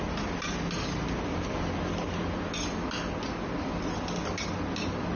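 Metal spoon clinking against a ceramic bowl while eating from it: about six sharp clinks a second or two apart, over a steady low hum.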